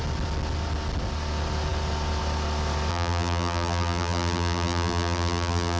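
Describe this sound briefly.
Outboard motor driving an inflatable dinghy, running steadily at an even speed.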